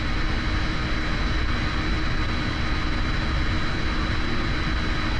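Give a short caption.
Low steady background hiss with a faint steady high-pitched hum; no distinct handling or gluing sounds stand out.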